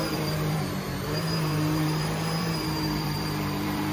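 Jet boat engine running at a steady speed while under way, a faint high whine above it.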